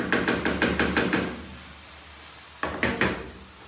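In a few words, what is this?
spatula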